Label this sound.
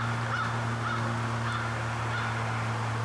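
bird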